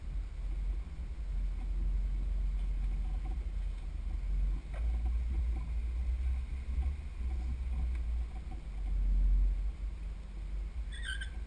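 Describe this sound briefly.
Low, muffled rumble of a Jeep crawling slowly over rock, heard through a camera mounted outside on the hood, mixed with wind buffeting the microphone that swells and fades.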